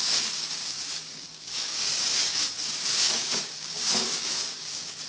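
Thin plastic bag crinkling and rustling as hands open and handle it, with a few sharper crackles.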